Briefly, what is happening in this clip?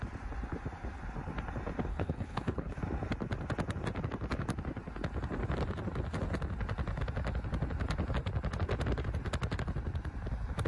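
Road noise from a moving car, with heavy wind buffeting on the microphone: a loud, dense low rumble full of crackles.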